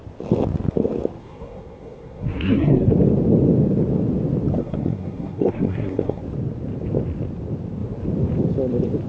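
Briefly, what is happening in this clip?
Bicycle tyres rolling over rough, frozen sea ice.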